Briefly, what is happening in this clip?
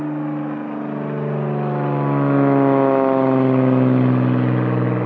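Beechcraft airplane taking off and climbing out overhead.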